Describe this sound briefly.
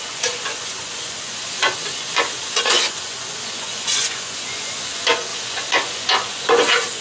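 Cauliflower fried rice with egg, chicken, peas and carrots sizzling steadily on a hot griddle while metal spatulas scrape, chop and clack against the griddle's metal top.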